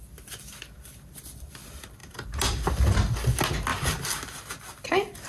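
Paper banknotes being handled and tucked into a binder cash envelope: soft, crisp flicks and rustles of bills, growing into a louder flurry of rustling with low bumps about two and a half seconds in.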